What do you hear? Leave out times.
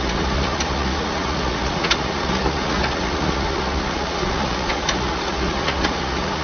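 Car driving slowly along a gravel track, heard from inside the cabin.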